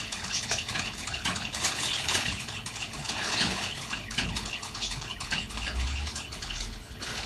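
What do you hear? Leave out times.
Lesser and greater Egyptian jerboas scrabbling and hopping about in sand and hay bedding: a continuous run of quick, irregular scratches and ticks.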